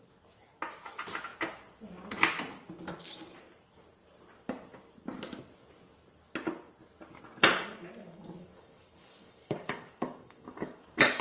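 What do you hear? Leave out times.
Hydraulic quick-connect hose couplings being pushed onto and off their fittings by hand.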